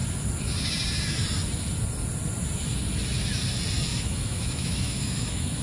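Outdoor field ambience: a steady low rumble, typical of wind on the microphone, with a high hissing buzz that swells and fades several times, about once a second.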